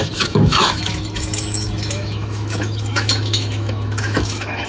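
A trowel scraping and scooping wet mortar and concrete rubble, loudest about half a second in, followed by a few light metallic clinks of hammock hook hardware, over a steady low hum.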